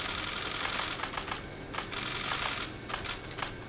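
Camera shutters clicking: two dense bursts of rapid clicks, the first about a second and a half long and the second shorter, then scattered single clicks.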